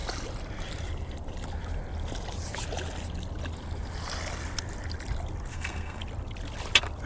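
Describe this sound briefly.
Water sloshing and lapping against a small boat's hull over a steady low rumble of wind on the microphone, with a few light knocks.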